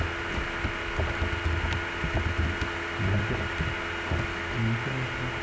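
Steady electrical hum with irregular low thumps and a few faint clicks.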